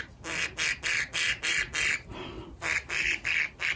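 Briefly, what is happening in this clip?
A budgerigar calling over and over while restrained in the hand for nail clipping.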